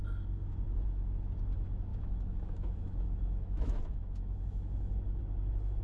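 4x4's engine and road noise as a steady low drone, heard from inside the cabin while driving. A brief higher sound cuts in about three and a half seconds in.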